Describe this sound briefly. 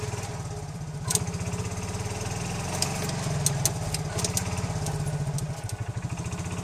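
Golf cart engine running steadily as the cart is driven slowly, with scattered clicks and rattles.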